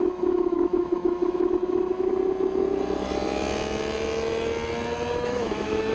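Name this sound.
motorcycle engine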